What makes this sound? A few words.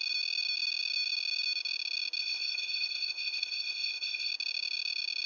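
EMF detector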